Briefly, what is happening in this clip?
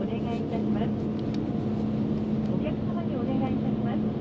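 Inside a moving airport limousine bus: steady engine drone and road noise.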